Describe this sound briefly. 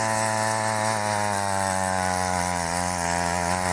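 Mini weeder (small power tiller) with a small two-stroke petrol engine running steadily under load while its tines churn through soil.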